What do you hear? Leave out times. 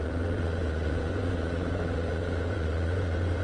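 Single-engine light propeller plane's engine and propeller droning steadily in flight, heard from inside the cockpit as a deep, even hum.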